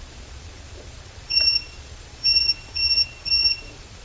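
BSIDE X1 non-contact voltage detector pen beeping in short, high-pitched pulses: four beeps, starting about one and a half seconds in and coming faster. The beeping is its alert that it senses live mains voltage in the outlet without touching it.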